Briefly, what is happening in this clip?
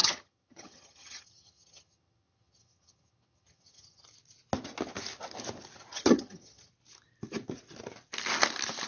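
Crinkling and rustling of a cardboard box and plastic-wrapped toys and treat packets as a cat rummages among them.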